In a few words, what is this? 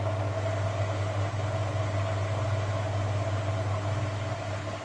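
washing machine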